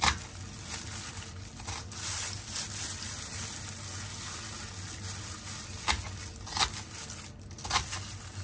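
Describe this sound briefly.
Small kitchen knife slicing a red onion on a bamboo cutting board: irregular sharp taps of the blade on the board, a dozen or so spread out, over a low steady hum.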